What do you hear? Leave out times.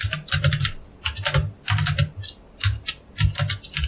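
Typing on a computer keyboard: fast runs of keystrokes.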